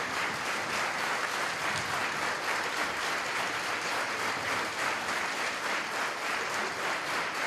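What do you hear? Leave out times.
A large audience in a concert hall applauding, a dense, steady clapping that holds at the same level throughout.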